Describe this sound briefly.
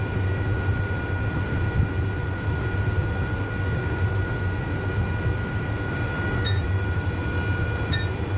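Electric multiple-unit train running, heard from the motorman's cab: a steady low rumble with a constant high whine.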